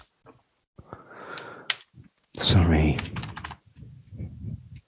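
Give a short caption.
Keystrokes on a computer keyboard in short runs of clicks, with low wordless vocal sounds from the typist in between.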